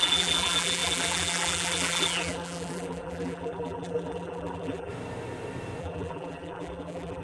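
A restroom appliance motor in a railcar starts with a loud rush of air and a high steady whine. It runs for about three seconds, then winds down and stops, leaving the steady hum of the moving train car.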